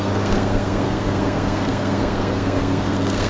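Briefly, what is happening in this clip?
Steady low room hum.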